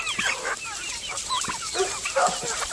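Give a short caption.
A large flock of chickens clucking and calling, many short calls overlapping without a break.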